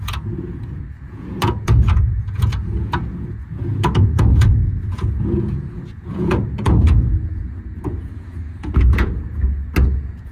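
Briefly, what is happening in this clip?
Metal tool drawers in a truck service-body compartment being pulled open and pushed shut one after another, their latch bars clacking.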